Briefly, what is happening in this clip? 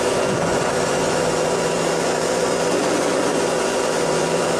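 Pressure washer running steadily, a constant motor-and-pump whir with a hiss of water spray from the wand as the truck is rinsed.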